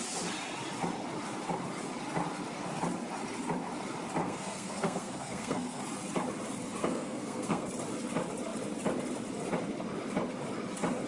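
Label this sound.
press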